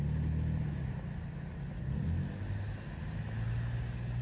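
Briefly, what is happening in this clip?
Motor vehicle engine sound.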